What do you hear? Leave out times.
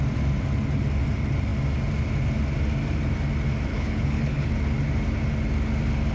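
Hawker Hurricane's Rolls-Royce Merlin V12 engine running steadily at full power through the takeoff roll and climb-out, heard from inside the rear cockpit, with a steady high whine through it.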